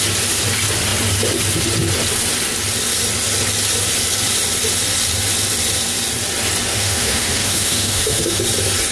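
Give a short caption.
Kitchen tap running into a stainless steel sink and over a glass bowl while hard-boiled eggs are peeled under the stream, with a few sharp knocks along the way.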